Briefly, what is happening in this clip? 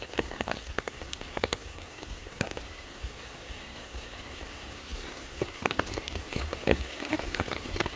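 Steady rain falling on the bush, with many small drop ticks.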